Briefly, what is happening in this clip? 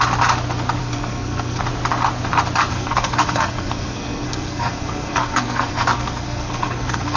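Meffert's Megaminx being turned fast in a speedsolve.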